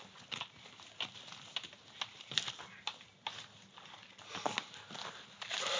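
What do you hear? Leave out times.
Footsteps and rustling over forest ground, going away and coming back, with scattered small clicks and knocks.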